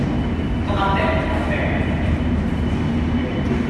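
A steady low rumble of background noise. A faint voice is heard briefly about a second in.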